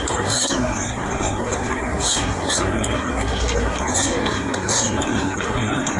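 Baby monkey biting and chewing juicy watermelon flesh: short, crisp, wet crunches, about seven scattered over the few seconds, over a steady low background hiss.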